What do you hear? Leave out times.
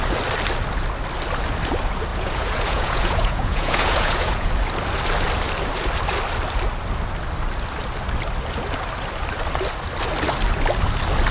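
Water lapping and splashing against a small boat's hull in irregular swishes, over a steady low rumble.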